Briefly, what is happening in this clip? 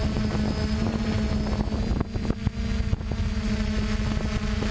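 DJI F450 quadcopter's four electric motors and propellers running in flight, picked up by the camera mounted on the craft.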